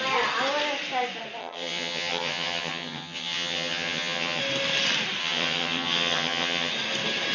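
Remote-control centipede toy crawling: a steady whir of its small battery-powered motor and gears driving the plastic body and legs.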